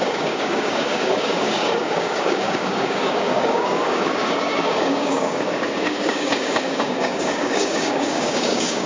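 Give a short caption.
Two 4-6-0 steam locomotives, LNER B1 61306 'Mayflower' and LMS Black Five 44871, working hard up a steep climb.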